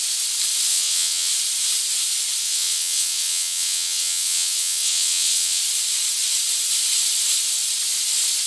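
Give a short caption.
Sea surf on a rocky shore, sped up twenty times, so that it comes through as a steady high hiss with almost no low rumble.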